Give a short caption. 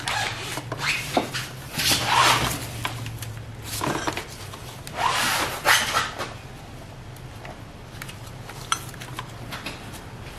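Rubbing, scraping and light clicks of gloved hands handling a fuel rail and its injectors as they are fitted back onto a Toyota 2ZR engine.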